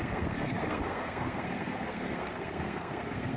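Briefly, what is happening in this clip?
Suzuki Address 110 scooter's engine running steadily under load as it climbs a hill, heard from the rider's seat.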